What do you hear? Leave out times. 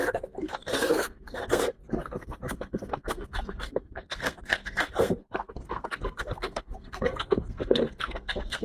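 Close-miked eating sounds of a man chewing and smacking on pieces of sheep's head meat.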